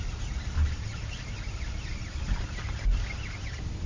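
Low rumble of wind on an open boat's camera microphone, with a few dull thumps, the loudest just before a second in and just after three seconds in.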